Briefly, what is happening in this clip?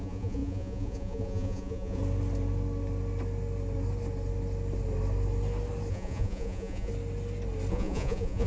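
JCB 3DX backhoe loader's diesel engine running under load, heard from inside the cab while the backhoe digs, with a steady whine that wavers slightly in pitch.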